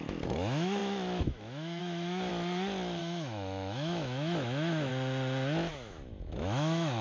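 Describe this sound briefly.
Top-handle chainsaw cutting into an oak trunk, its revs rising and sagging as the chain bites into the wood.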